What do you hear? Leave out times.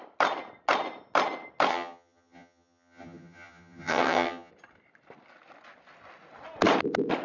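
Gunfire from a handgun and an AR-15-style rifle: quick strings of two to six sharp shots with short pauses between, repeated through the whole stretch.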